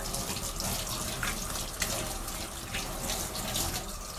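Kitchen tap running into a stainless steel sink, the stream splashing over hands and a baby bottle being rinsed under it, with a few sharper splashes.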